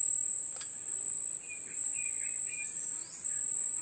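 Steady high-pitched insect drone, typical of crickets, with short chirps scattered through the middle and a single click about a second in.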